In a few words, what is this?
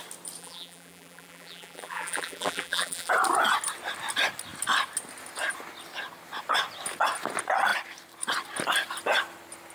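dog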